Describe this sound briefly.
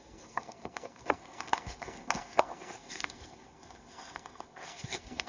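Packaging being handled: plastic wrap crinkling and cardboard rustling, with scattered light taps and knocks as a small paper-wrapped parts package is lifted out of the kit box.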